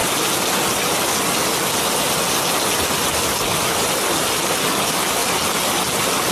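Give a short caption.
Steady rainfall: an even hiss of rain that holds at one level throughout.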